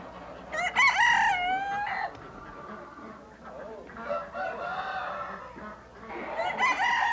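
Caged roosters crowing twice, about half a second in and again near the end. Each crow is a long call that ends on a drawn-out held note, with softer, shorter calls between the two.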